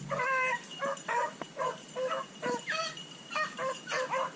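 Beagles barking on a rabbit's scent trail: one longer bay, then a quick run of short chop barks, about three a second.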